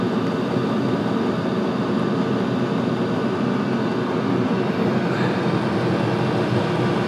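Diesel heater running, with its combustion blower and burner making a steady, even drone that does not change.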